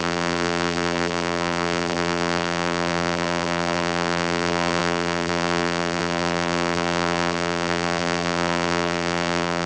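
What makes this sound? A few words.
mower engine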